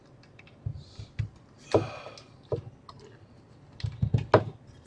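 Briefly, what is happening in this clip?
Small metal clicks, taps and light rattles of a mounting screw and tool against the 3D printer's Z-axis stepper motor and metal frame as the screw is fitted through the motor damper.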